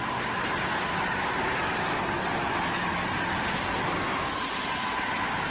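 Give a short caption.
Heavy rain and traffic on a wet highway: tyres hissing through water and spray as a tour bus and cars come along, a steady dense noise. A faint high whine slowly drops in pitch.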